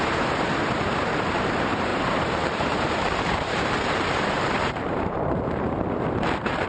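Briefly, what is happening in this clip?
Loud, steady rush of air over the onboard camera's microphone on an RC model aircraft in flight, with no motor tone to be heard.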